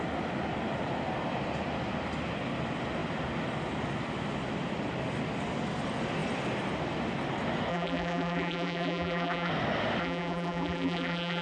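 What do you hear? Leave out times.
Twin PW150A turboprop engines and six-blade propellers of a Bombardier Dash 8 Q400 during its takeoff run and lift-off.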